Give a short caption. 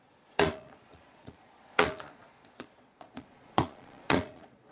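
Hammer blows on a steel punch, driving the old worn bearing out of a washing machine tub's hub.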